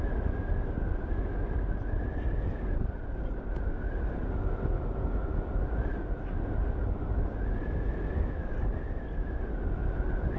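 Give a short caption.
A motorcycle riding at speed: the engine runs steadily under a deep rumble of wind on the microphone, with a thin high whine that wavers slightly in pitch.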